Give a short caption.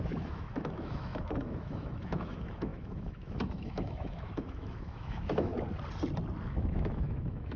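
Paddles splashing in choppy water and knocking against a canoe's hull in short, irregular knocks, over steady wind noise on the microphone.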